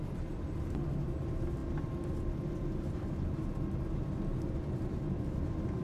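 Steady engine and air noise of an airliner heard from inside the cabin as the plane comes in low over the runway on landing.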